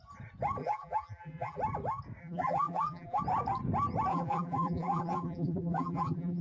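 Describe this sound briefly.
Zebra barking calls: quick yelping barks repeated in rapid series, several bouts with short pauses between them, over a steady low background rumble.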